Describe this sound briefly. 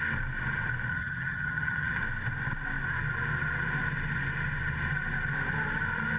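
Modified race car's V8 engine running steadily, heard from a camera mounted on its hood as the car rolls along at low speed.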